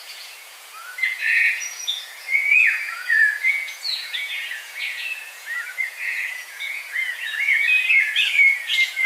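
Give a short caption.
Small birds chirping and singing in short bouts of quick, twittering notes with brief pauses between, over a faint steady outdoor background.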